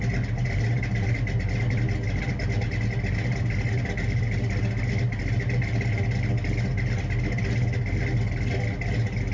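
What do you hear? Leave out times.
1973 Plymouth Duster's 408 cubic-inch V8, built to just under 600 hp, idling steadily through its exhaust. The even idle is called absolutely perfect, the work of a carefully tuned carburetor.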